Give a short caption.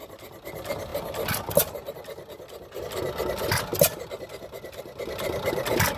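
Air-cooled Domestic hit-and-miss stationary gas engine running.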